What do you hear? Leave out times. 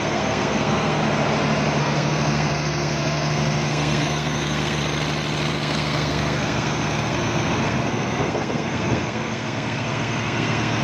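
Perkins diesel engine of a refurbished 150 kVA generator set running steadily at rated speed, generating about 228 V per phase. The engine note stays even.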